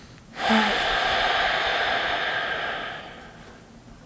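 A woman's long, deep breath: a rush of air that starts about half a second in with a brief voiced edge and fades out after about three seconds.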